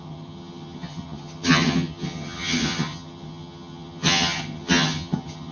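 Short rustles and knocks of close handling noise: a cluster about one and a half seconds in and two sharper knocks near the end.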